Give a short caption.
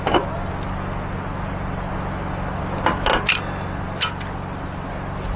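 Sharp metal clinks and clicks of a pipe wrench working on a pitless adapter fitting on a steel well casing as it is tightened.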